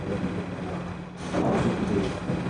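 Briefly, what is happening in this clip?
A man sipping blood orange sparkling water from a glass after a toast.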